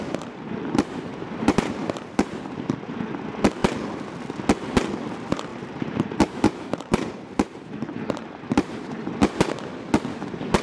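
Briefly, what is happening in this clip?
Primed Pyro 'Casino' barrage cake firing rapid shots and crackling bursts in quick succession.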